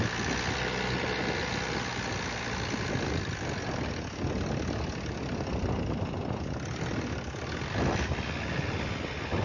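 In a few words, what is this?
tractor engine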